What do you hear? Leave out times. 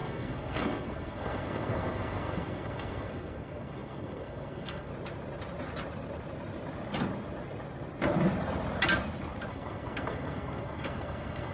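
Steel shipping-container door hardware being worked.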